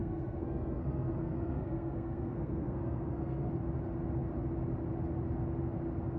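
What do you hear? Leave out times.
Steady cabin noise of a Boeing 737-800 in flight, heard inside the cabin: the drone of its CFM56-7B turbofan engines and rushing airflow, with a steady two-note hum.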